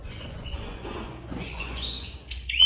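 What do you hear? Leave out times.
Caged finches chirping.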